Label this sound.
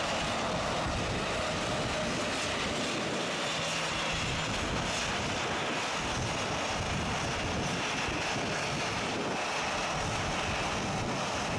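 aircraft engine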